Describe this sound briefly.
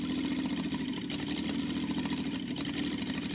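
Jaguar XK twin-cam straight-six engine running steadily on a test stand, out of the car.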